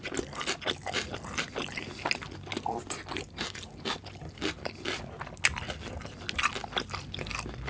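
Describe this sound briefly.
Close-miked eating of a double bacon cheeseburger: bites and continuous chewing, full of small crunches and wet mouth clicks throughout.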